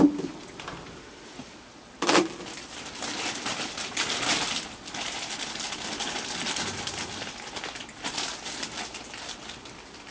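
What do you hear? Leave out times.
Crinkling, rustling noise broken by many light, sharp clicks.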